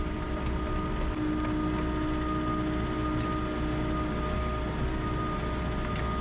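Volvo EC60E excavator's diesel engine running steadily, heard from inside the cab, with a steady hydraulic whine as the boom and bucket move; about one and a half seconds in, one tone grows stronger for about three seconds.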